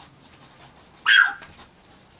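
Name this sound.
puppy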